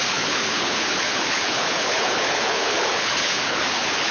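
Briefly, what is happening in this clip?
Wind rushing over a camera microphone in wingsuit freefall: a loud, steady rush of air.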